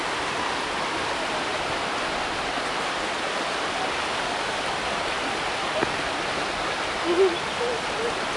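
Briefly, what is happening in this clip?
Fast creek water rushing over rocks in rapids, a steady, even hiss.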